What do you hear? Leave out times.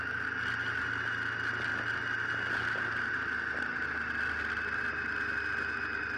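Motorcycle engine running while riding, heard from a camera mounted on the bike, its revs rising and falling gently, under a loud steady high-pitched whine.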